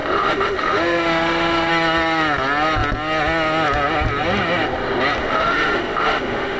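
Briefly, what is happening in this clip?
Small two-stroke 50cc motocross bike engine running hard.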